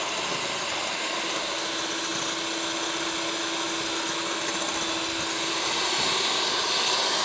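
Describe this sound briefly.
Electric mixer running steadily, beating egg yolks with sugar.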